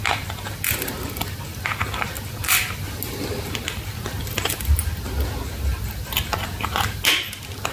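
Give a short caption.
Side cutters biting into and crushing the thin metal E14 screw base of a small LED filament bulb: a long run of sharp, irregular snaps and crunches, each bite a separate click.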